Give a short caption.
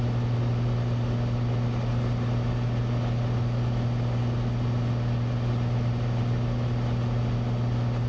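Cessna 182's single piston engine and propeller giving a steady, unchanging drone in flight, heard inside the cabin. A deep hum sits under a wash of engine and air noise.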